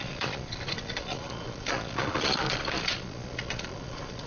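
Scattered faint clicks and taps of needle-nose pliers gripping and pulling wire connectors off the terminals of an induction control module board.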